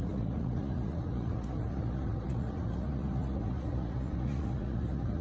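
A steady low hum, with a couple of faint light clicks over it.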